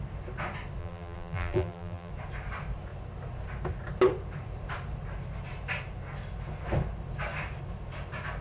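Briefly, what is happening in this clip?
Kitchen clatter out of sight: scattered knocks, bumps and brief scrapes.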